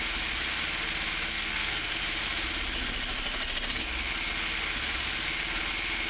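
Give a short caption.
Honda GX390 single-cylinder engine running steadily at speed on the bench, driving a belt-driven 3D-printed two-stage regenerative supercharger, with a steady airy hiss over the engine note; the engine runs smoothly after a fuel-feed fix.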